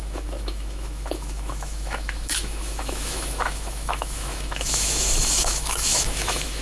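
Close-miked chewing of fries dipped in sauce: scattered small wet mouth clicks and smacks, with a louder hissing rustle lasting about a second and a half, about four and a half seconds in.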